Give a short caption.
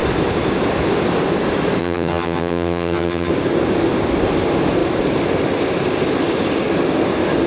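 Airbus A330 jet airliner landing and rolling out on the runway.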